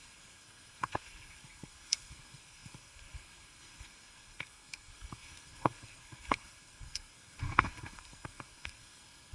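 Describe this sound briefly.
Footsteps of a hiker in boots on a rocky ridge: irregular clicks, knocks and scuffs of soles on stone.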